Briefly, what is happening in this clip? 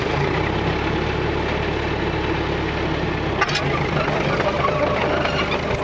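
Track-Marshall 56 crawler tractor's diesel engine running steadily at close range.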